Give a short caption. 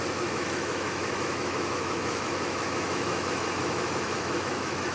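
SRT diesel-electric locomotive 4134 idling steadily while standing at the platform, a constant engine hum with no change in pitch or level.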